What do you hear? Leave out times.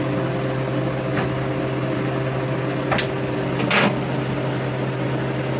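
Harvest Right home freeze dryer humming steadily, its refrigeration unit running. Sharp clicks and knocks come over the hum as the metal trays, the chamber door and the touchscreen controls are handled.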